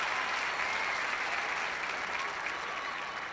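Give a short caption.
Large stadium crowd applauding, the applause dying away steadily.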